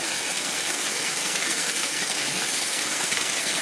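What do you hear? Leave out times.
LEGO City battery-powered train running along its plastic track: the small electric motor whirs steadily and the wheels roll over the track joints.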